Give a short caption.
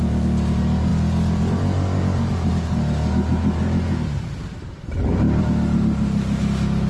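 ATV engine running, its pitch shifting up and down with the throttle.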